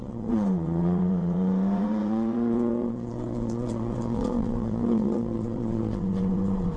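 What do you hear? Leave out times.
Ford SVT Contour's 2.5-litre V6, heard from inside the cabin on an autocross run.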